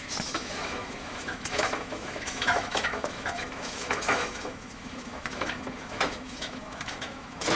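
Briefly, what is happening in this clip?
A chimney inspection camera scraping and knocking against the flue walls as it is lowered, giving irregular clicks and rubbing over a constant hiss and hum.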